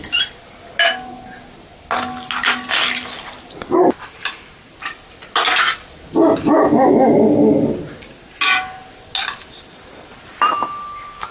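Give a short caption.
Metal cutlery clinking and tapping against dishes in scattered, irregular strokes.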